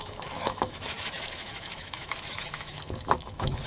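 Hands tossing sliced green bell peppers with minced garlic in a bowl: soft, scattered pats and light clicks of the pepper pieces, with a dull knock near the end.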